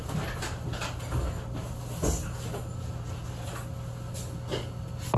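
Steady low hum inside a stopped Chikuhō Electric Railway 3000-series tram, with a few faint knocks and a sharp knock near the end.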